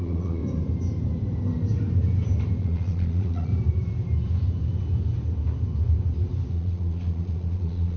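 Interior running noise of a Shenzhen Longhua supercapacitor tram in motion: a steady low rumble, with a faint high whine above it.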